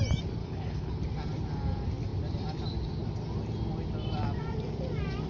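Outdoor street ambience: a steady low rumble of traffic and wind, with background voices and a few short high-pitched calls, one just after the start and more around four and a half seconds in.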